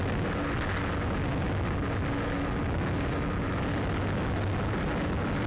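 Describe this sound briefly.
Brushless electric motor and propeller of an RC plane running steadily in flight. The sound is heard from a camera mounted on the plane, with loud wind rushing over the microphone.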